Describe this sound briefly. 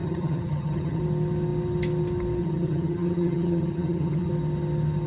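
Airbus A320-216 heard from inside the cabin while taxiing: a steady hum of its CFM56 engines at low taxi thrust over a low rumble, with a few faint cabin ticks.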